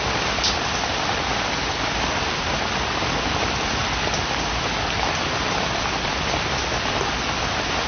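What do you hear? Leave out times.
Steady, even hiss of noise with many faint tiny crackles through it, like rain falling.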